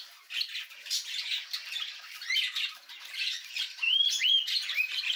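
Budgerigar chicks squawking repeatedly in short, harsh calls, with a couple of rising-then-falling chirps about four seconds in.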